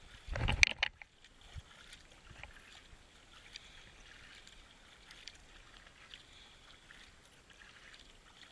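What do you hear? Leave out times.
Kayak paddle strokes dipping and splashing in calm, slow river water.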